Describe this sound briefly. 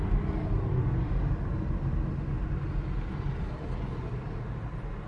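Road and engine noise inside a moving car's cabin.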